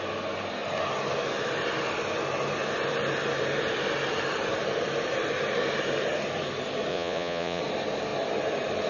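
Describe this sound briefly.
Handheld hair dryer blowing steadily, drying damp, freshly rinsed hair.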